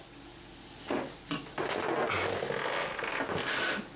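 A helium balloon's rubber neck worked at the mouth: rubbing, squeaking and small knocks of the balloon against lips and fingers, with a bright breathy hiss of air near the end.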